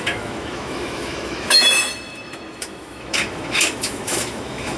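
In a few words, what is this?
hand tools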